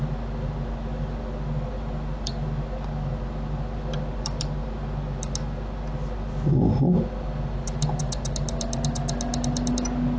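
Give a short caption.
Clicks of a computer mouse and keyboard.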